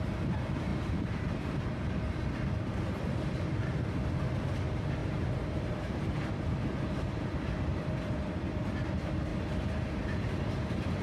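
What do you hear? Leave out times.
Norfolk Southern freight train's open-top hopper cars rolling across a steel girder bridge: a steady rumble and clatter of wheels on rail that holds at an even level.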